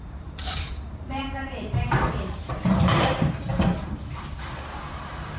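Stainless-steel pot and utensils knocking and scraping on a kitchen countertop: a few scattered clinks and scrapes, one with a brief metallic ring, and the loudest clatter about three seconds in.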